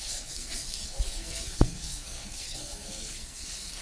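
Blackboard duster wiping chalk off a chalkboard in repeated scrubbing strokes, with two short dull knocks about a second and two seconds in.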